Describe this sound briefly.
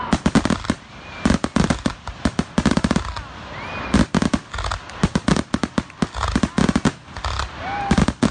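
Fireworks going off in rapid volleys of sharp bangs and crackles.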